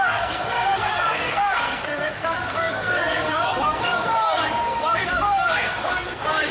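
A crowd of fight spectators and cornermen shouting and yelling over one another, many voices at once with no single voice standing out.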